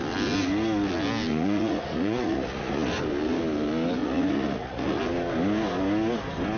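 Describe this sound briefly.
Motocross dirt bike engine at race pace, revving up and down over and over as the throttle is worked.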